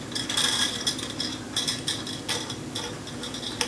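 Thin frame wire being pulled and fed through the holes of a wooden beehive frame, scraping and ticking lightly against the wood in short, irregular scratchy spurts with a few small clicks.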